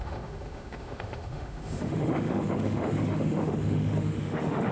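Real 40 Cabriolet powerboat running underway: a steady engine drone under a rush of wind and water on the microphone. About two seconds in it turns louder and denser.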